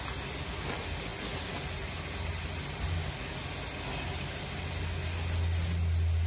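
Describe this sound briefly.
Kitchen faucet running steadily into a stainless steel sink, a constant hiss of water.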